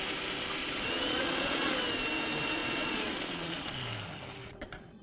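Electric mixer grinder running, grinding green chillies, coconut and roasted gram with a little water into a wet chutney paste. It winds down and stops about four and a half seconds in, followed by a couple of light clicks.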